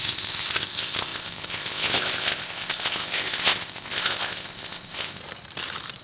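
Thin plastic bags crinkling and rustling in irregular bursts as they are handled, held open and filled with ladled gravy. A steady, high-pitched insect trill runs behind.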